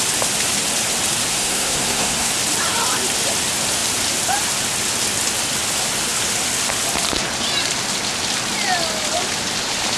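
Heavy rain falling steadily, a dense even hiss of rain on grass and pavement. A single sharp knock stands out about seven seconds in.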